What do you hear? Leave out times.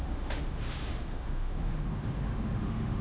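Seoul city bus driving, heard inside the cabin from the back seat: a loud, steady low drone with a higher whine that rises in pitch as the bus gathers speed, drops back and rises again.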